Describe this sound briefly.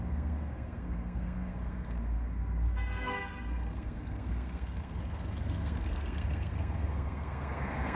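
City road traffic: car engines and tyres passing steadily.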